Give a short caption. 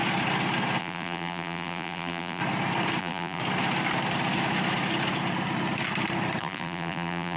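Hakotrac 1900D compact tractor's diesel engine running steadily as it drives a homemade screw-cone log splitter. Sharp cracks and splintering of firewood come several times as the spinning cone bores into logs and bursts them apart.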